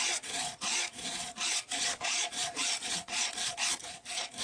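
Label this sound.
chainsaw file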